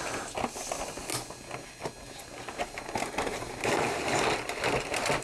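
Toy packaging being handled: a cardboard inner tray sliding out of its box and a clear plastic blister pack being lifted, giving scattered clicks and rustling, with one sharp click about a second in and busier handling from halfway on.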